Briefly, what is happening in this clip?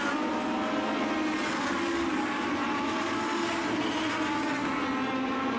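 Several Legend race cars' motorcycle-derived four-cylinder engines running at racing speed around a short oval, a steady high-revving drone whose pitch drifts gently up and down as the cars lap.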